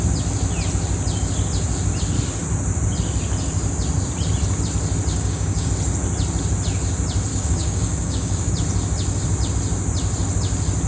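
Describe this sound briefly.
Insects calling in the grass.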